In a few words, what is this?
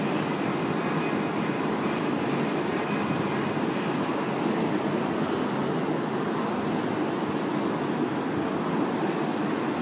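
rowing machine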